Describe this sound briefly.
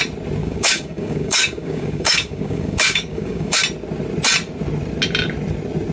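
Hammer blows on steel at an anvil.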